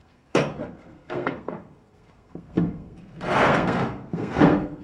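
Cowl vent handle and pivot parts from a 1948 Ford F1 being handled and fitted together on the bench. A sharp knock comes about half a second in, then a few lighter knocks, and two longer scraping sounds near the end.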